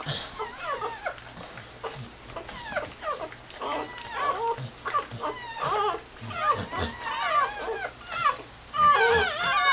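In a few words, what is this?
puppy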